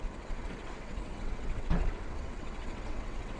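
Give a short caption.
Street ambience heard from a moving bicycle: a steady low rumble of road and wind noise.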